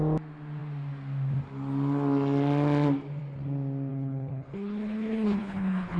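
Engine and exhaust of a Ford Fiesta ST, its turbocharged 1.6-litre four-cylinder fitted with a TurboTechnics S280 turbo, running as the car drives, with a steady droning note. The tone changes abruptly about half a second in and again near five seconds; the pitch climbs a little around two to three seconds in and falls near the end.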